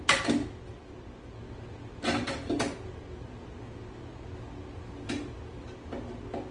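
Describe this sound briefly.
Clicks and knocks of a metal drawer slide rail and its screws being handled and driven by hand screwdriver into an MDF drawer side.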